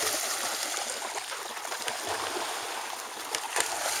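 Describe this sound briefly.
Several dogs wading and splashing through shallow pond water: a steady splash-and-trickle noise with scattered sharper splashes.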